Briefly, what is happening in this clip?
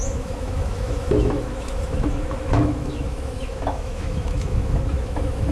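Swarm of honey bees buzzing in a steady, even hum around an opened hive and a bucket of freshly harvested comb.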